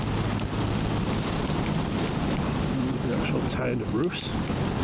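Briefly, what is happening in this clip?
125cc Sinnis Outlaw motorcycle engine running at a steady cruise under way, heard from the rider's seat.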